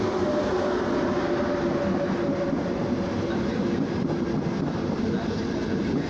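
Frecciarossa ETR 500 high-speed train rolling slowly into the station past the platform: a steady rumble of wheels on rails, with a faint steady whine that fades out in the first few seconds.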